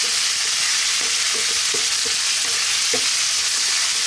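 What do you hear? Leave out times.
Pork belly sizzling in hot oil with ginger and garlic as it is sautéed, with a steady hiss. A wooden spatula stirs it, making irregular light knocks and scrapes against the pan.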